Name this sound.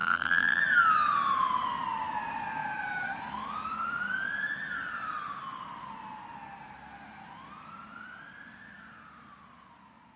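siren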